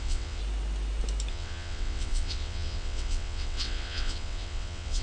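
Computer mouse button clicking, a dozen or so short, irregularly spaced clicks as objects are selected one by one, over a low steady hum.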